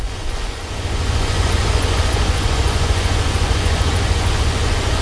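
The 1996 GMC Sierra's 5.0 L V8 idling steadily with an even, low pulse, running on its newly replaced fuel pump.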